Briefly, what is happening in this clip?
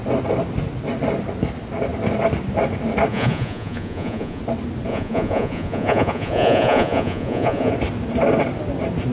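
Pencil scratching faintly on paper in short, irregular strokes as words are written by hand.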